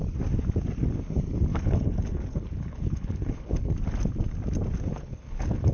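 Wind buffeting the microphone with a steady low rumble and scattered knocks and rattles.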